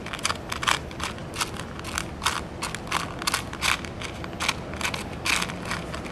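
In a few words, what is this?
clicking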